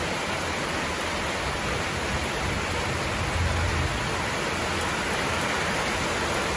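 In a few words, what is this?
rain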